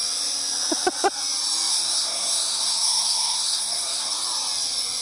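WLToys Q919-A tank drone's four quadcopter motors and propellers whining steadily at a high pitch as it powers up to lift its heavy frame out of the sand, the pitch wavering a little as the throttle shifts. A couple of short blips sound about a second in.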